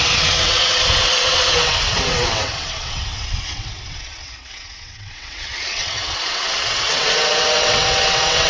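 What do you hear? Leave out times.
Corded angle grinder grinding away plastic inner wheel-arch lining, in three long runs. Each run starts with a rising whine and winds down with a falling whine when the trigger is let go. The whine dips in pitch for a while during the long middle run.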